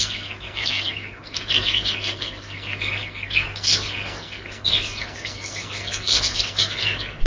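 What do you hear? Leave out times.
Small birds chirping rapidly and continuously.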